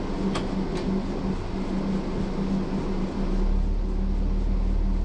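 Coach engine running with road noise, heard from inside the cabin: a steady hum with two short clicks about half a second in. Just under three and a half seconds in, a deeper low rumble comes in and holds until near the end.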